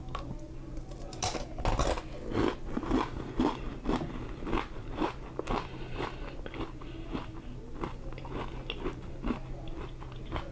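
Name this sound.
pretzel chewing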